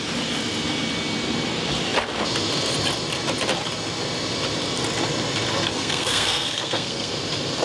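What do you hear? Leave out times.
Shop vacuum running steadily as its hose sucks up broken mortar and tile debris from a torn-out shower pan. A few sharp knocks and brief rattles of debris going up the hose break through now and then.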